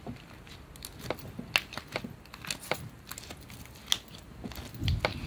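Sticky, translucent slime being squeezed and stretched in the hands, giving faint, irregular little clicks and pops as it sticks and pulls free. A soft low thump near the end.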